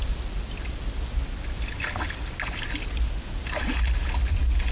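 Water splashing and sloshing beside a small boat in short irregular bursts from about two seconds in, over a low wind rumble on the microphone.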